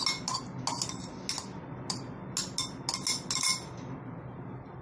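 Metal spoon clinking against a ceramic plate and bowl while fried onions are scooped out: about a dozen sharp clinks in the first three and a half seconds, then they stop.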